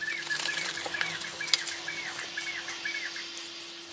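A small bird calling in a quick run of short chirps, about four a second, with the rustle and clicks of rubber kitchen gloves being pulled onto the hands, over a steady low hum.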